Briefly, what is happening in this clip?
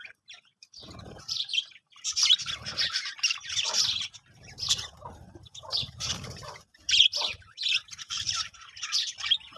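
A flock of budgerigars chattering and chirping, many short high calls overlapping.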